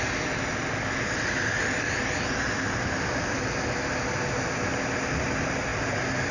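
TIG welding arc at about 80 amps from a Miller XMT 350, laying a tack weld on a steel pipe flange: a steady, even hiss.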